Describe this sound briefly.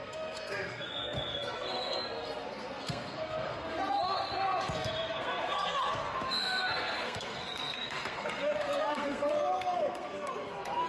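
Volleyball play on an indoor court: many short squeaks from sneakers on the hall floor, a few sharp smacks of the ball being struck, and players' voices calling, all echoing in a large sports hall.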